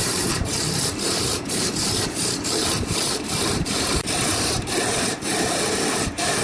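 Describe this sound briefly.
Hand-held woodturning tool cutting a spinning wooden vase blank on a lathe: a continuous scraping hiss of steel on wood, broken by many short rough pulses.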